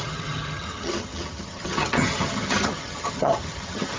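A few light wooden knocks as wooden spacer blocks are set down and positioned on the plywood floor of a saw cabinet, the sharpest about three and a half seconds in.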